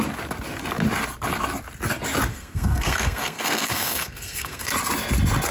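Cardboard shipping box being opened by hand: the flaps scrape and rustle in irregular bursts, with a couple of dull bumps.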